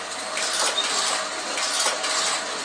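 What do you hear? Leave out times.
Kinetic sculpture machine running: a steady mechanical whirring and clattering from its spinning propeller and gear works, with a rapid stream of clicks.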